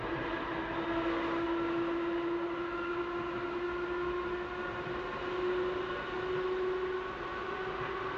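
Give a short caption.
Seibu 571 series electric train running, its nose-suspended traction motors and gears whining.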